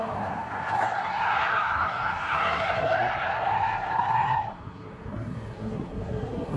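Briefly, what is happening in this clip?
BMW 335i's turbocharged straight-six engine rising in pitch as the car accelerates.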